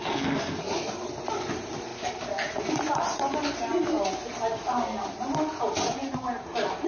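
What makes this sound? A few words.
voices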